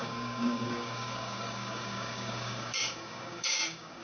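Treadmill incline linear actuator motor humming steadily as it drives the press ram down onto a used oil filter. Near the end come two loud, sharp metallic cracks less than a second apart as the filter's steel can starts to give.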